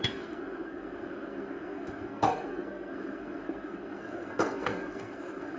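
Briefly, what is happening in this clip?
Scattered clinks and knocks of utensils and ingredients against a metal cooking pot as it is filled with chicken, onions and spices, over a steady low hum.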